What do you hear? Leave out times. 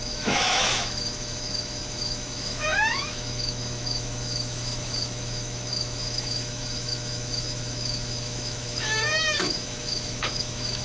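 Crickets chirping steadily in a quiet night ambience over a low hum.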